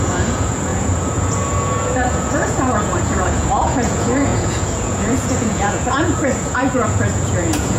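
A steady high-pitched insect chorus running throughout, with faint voices from a few people partway through.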